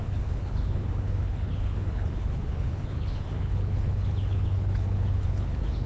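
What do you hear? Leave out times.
Outdoor ambience: a steady low rumble with faint, scattered bird chirps and a few light clicks.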